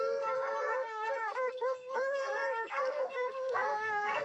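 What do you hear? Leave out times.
A pack of Porcelaine hounds baying, many voices overlapping without a break: the pack in full cry, running a wild boar's trail.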